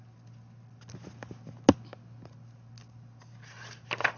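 Pages of a hardcover picture book being handled and turned, with soft paper rustling, small ticks and one sharp tap about two seconds in. A steady low hum runs underneath.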